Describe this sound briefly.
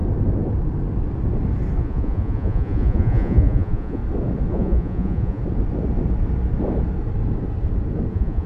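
Yamaha TMAX560 maxi-scooter on the move.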